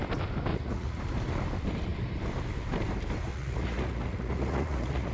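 Wind buffeting the microphone of a camera on a moving road bike, a loud steady rumble.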